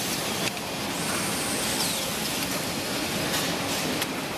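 A semi-automatic toilet-paper roll packing and sealing machine working, a loud steady machinery noise with a few short sharp clicks about a second in and near the end.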